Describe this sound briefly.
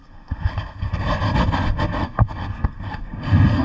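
Spinning reel being cranked to bring in a hooked fish, with frequent small clicks of reel and rod handling and several louder bursts of rushing noise.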